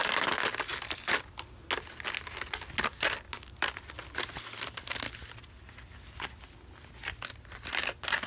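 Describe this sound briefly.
Cardboard-and-plastic toy packaging crinkling and tearing as it is handled and opened by hand, with many scattered sharp clicks and taps.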